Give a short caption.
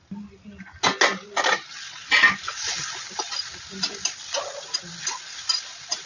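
A metal spatula scraping and knocking against a metal kadai as sliced onions and green capsicum are stirred.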